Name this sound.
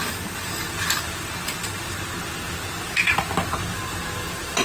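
frying pan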